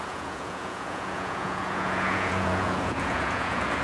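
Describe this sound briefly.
A motor vehicle passing by.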